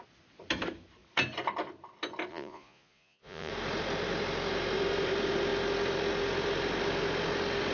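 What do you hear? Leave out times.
Ratchet strap being released from a loaded trailer: a string of sharp clicks and clacks of the ratchet buckle and webbing.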